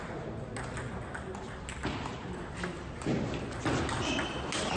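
Table tennis rally: the celluloid-type ball clicking off rubber bats and the table in quick, irregular succession, with a sharper knock near the end. Faint clicks from other tables and background chatter carry in the large hall.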